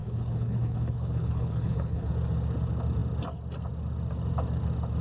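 Vintage Ford F100 race truck's engine running at a steady drone, heard from inside the cab while driving. A few sharp knocks and rattles come through, the clearest about three and a half seconds in, where the level briefly dips.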